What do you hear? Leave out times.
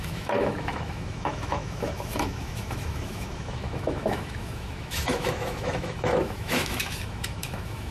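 Small metal screws and a screwdriver being handled, giving scattered clinks and taps.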